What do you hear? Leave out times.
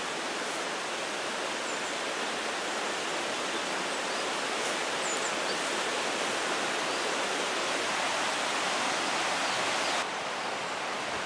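Steady rushing outdoor noise.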